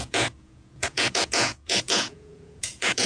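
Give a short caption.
Rapid short clicks and scrapes of hands-on craft work with small parts. They come in three quick clusters.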